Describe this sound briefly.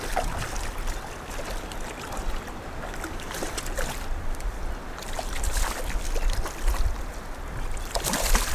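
Water lapping and splashing around a small open boat while a fish is reeled in on a spinning rod, with scattered clicks and knocks from the reel and boat.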